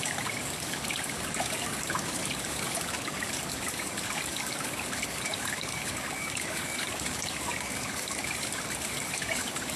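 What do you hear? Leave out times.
Steady trickling and splashing of running water, an even hiss full of fine crackles.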